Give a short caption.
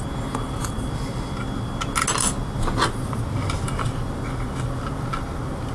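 Small clicks and taps of plastic model-kit parts being handled and pressed together.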